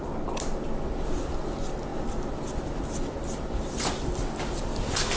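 Hair being trimmed around the ear: a few sharp scissor snips, with hair and hands rustling against the head.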